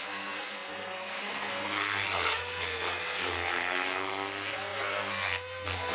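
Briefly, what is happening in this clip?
Radio-controlled Goblin 700 helicopter with a three-blade main rotor in flight. Its whine and rotor noise sweep up and down in pitch as it manoeuvres and passes.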